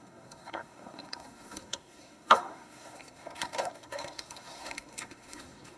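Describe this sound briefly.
Scattered clicks, knocks and small rattles of plastic wiring-harness clips and connectors being pried and pulled off a car's electric cooling fan assembly.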